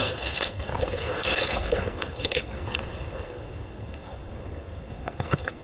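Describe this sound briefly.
Footsteps crunching and snapping dry twigs and debris on a forest floor.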